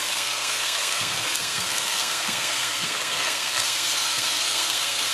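Bora beans, potato and tomato sizzling in hot oil in a nonstick wok, a steady frying hiss, while a silicone spatula stirs them.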